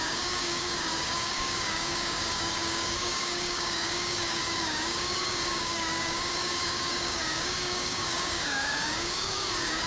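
Small FPV racing quadcopter's electric motors and propellers whining steadily in flight, the pitch dipping briefly a few times.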